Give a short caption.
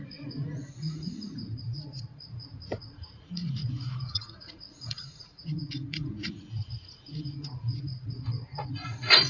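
A cricket chirping with a high, thin note in rapid, evenly spaced pulses that pause now and then. Light clicks and knocks fall here and there.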